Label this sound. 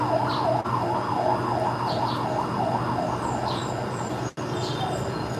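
siren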